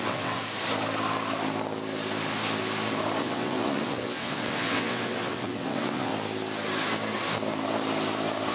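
Boat's engine running at a steady cruising speed, a constant low hum, with a hiss of wind and water over it.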